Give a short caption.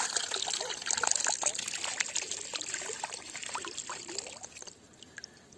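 Shallow water trickling and bubbling around a perforated metal sand-scoop sieve held in it.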